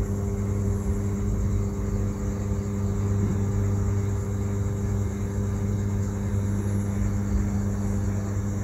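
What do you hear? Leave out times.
A steady low electrical hum over a faint hiss, unchanging throughout.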